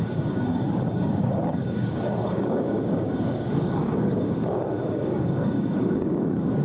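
Kalibr cruise missile in flight, its engine giving a steady noise that holds without a break.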